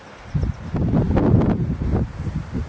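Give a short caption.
Wind buffeting the camcorder microphone.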